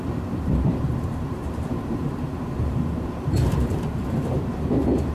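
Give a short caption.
Running noise inside a coach of the Hokutosei sleeper express: a steady low rumble of wheels on rail with an occasional sharp click.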